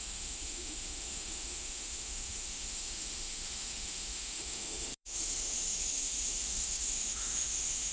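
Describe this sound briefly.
Artificial indoor rain of the Rain Room installation pouring steadily onto the floor: a dense, even hiss of falling water.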